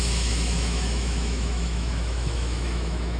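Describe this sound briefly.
Steady low rumble and hum of a commuter train heard from inside the passenger coach as it moves along the tracks.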